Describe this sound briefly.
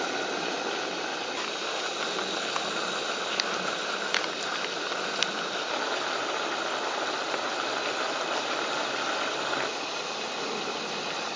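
Portable butane stove burner hissing steadily under a frying pan, with a few faint ticks.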